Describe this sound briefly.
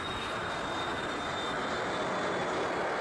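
Boeing 737-500's CFM56 jet engines at takeoff thrust as the airliner climbs out overhead.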